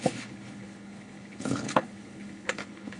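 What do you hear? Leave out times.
Handling of small watercolour paint tubes on a desk: scattered light clicks and knocks as tubes are picked up and set down.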